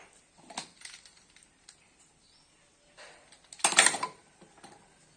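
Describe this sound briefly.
Light metallic clicks and clinks of a planer blade and its small steel parts being handled with a screwdriver.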